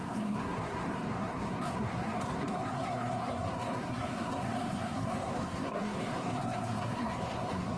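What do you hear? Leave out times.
Oil sizzling and bubbling steadily in a deep fryer, over a constant hum, with a few sharp utensil clicks.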